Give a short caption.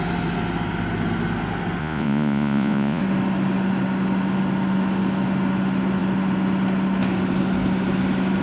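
Backhoe loader's diesel engine running steadily while working a stump crusher attachment.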